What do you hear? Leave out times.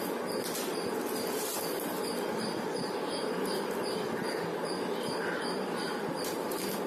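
Plastic koodai wire strands rustling and clicking now and then as they are pulled and evened through a woven plastic-wire basket, over a steady background hiss with a cricket chirping at a regular pace.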